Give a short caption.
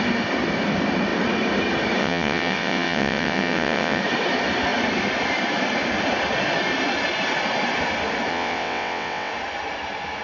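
PKP Intercity passenger coaches rolling past along the platform track.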